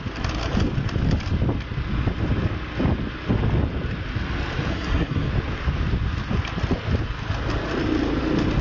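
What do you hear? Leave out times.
Gusty wind buffeting the microphone: an uneven, rumbling noise that rises and falls.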